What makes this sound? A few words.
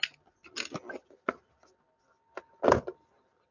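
shrink wrap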